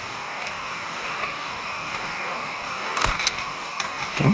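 Steady hiss of river water and open air, with a few sharp clicks from handling the hooked fish about three seconds in. Near the end a man gives a brief low hum that rises in pitch.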